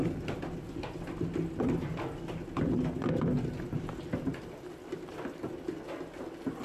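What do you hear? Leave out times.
A plastic spoon stirring and folding sticky rice with chicken in a stainless steel pot, making irregular soft knocks and clicks against the metal.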